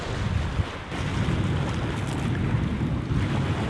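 Wind buffeting the microphone in a low, gusty rumble, over small lake waves washing onto a pebble shore.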